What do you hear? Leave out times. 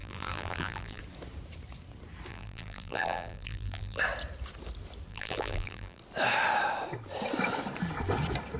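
Water and slush splashing and sloshing in an ice-fishing hole as a hand lowers crappies into it, with a few sharp knocks of handling along the way.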